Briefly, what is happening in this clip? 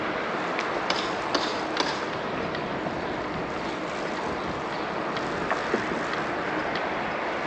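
Steady rushing noise of a bicycle in motion, wind and tyres on the road.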